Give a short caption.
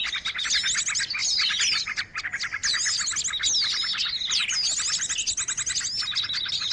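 Bird-lure recording of small songbirds calling, dense and unbroken: many quick downward-sliding chirps overlap with runs of rapid high trills.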